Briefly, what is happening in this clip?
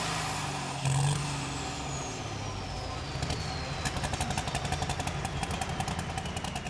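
Light limited super stock pulling tractor's turbocharged diesel engine running at full throttle under load while pulling the sled.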